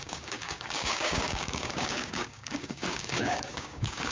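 A yellow padded plastic mailer and bubble wrap crinkling as they are handled and pulled open by hand, in irregular crackles.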